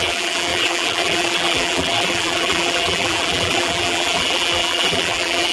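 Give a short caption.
Electric hand mixer running steadily, its beaters whipping a creamed margarine, sugar and egg cake batter.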